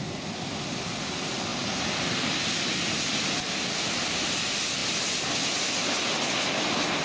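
RC model jet's engine running with a steady hiss on its takeoff roll, growing steadily louder as the jet gathers speed.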